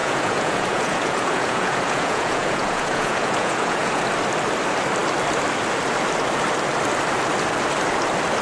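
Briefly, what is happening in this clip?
Steady rushing of running water with no breaks or changes, the sound of a stream or waterfall.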